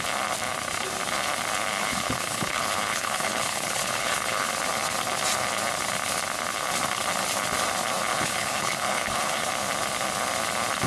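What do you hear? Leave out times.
Wilesco D24 toy steam engine's boiler hissing and sizzling steadily while under steam pressure.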